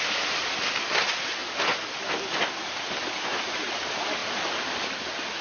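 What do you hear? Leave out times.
Steady rushing and splashing of water in a concrete tank crowded with hybrid magur catfish, with water spraying in from an inlet pipe and the fish churning at the surface.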